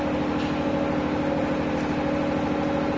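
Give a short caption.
Steady machine hum, like a motor or engine running at a constant speed, with a few faint clicks.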